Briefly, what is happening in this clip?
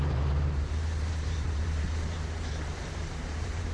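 Yamaha outboard motor running steadily, with wind on the microphone and water rushing past the hull.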